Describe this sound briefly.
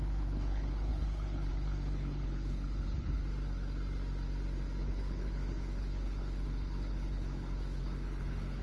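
2010 BMW 535i xDrive wagon's twin-turbo 3.0-litre inline-six idling steadily shortly after a cold start, at about 1,000 rpm.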